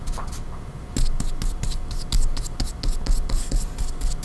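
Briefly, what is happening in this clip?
Flat paintbrush scratching acrylic paint across paper in quick, repeated strokes, with a couple of brief pauses.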